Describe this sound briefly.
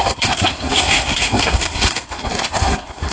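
A low, fluctuating rumble with scattered faint knocks and brief, faint voice fragments.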